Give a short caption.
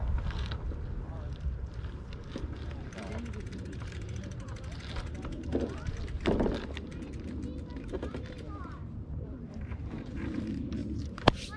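A bicycle rolling along a paved path, heard as a steady low rumble of wind and tyre noise on a handlebar-mounted microphone, with a few light knocks and rattles from the bike.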